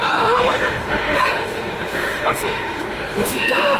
Part of the preperations for Maienzug is the shooting of two canons. People are obviously enjoying this archaic event.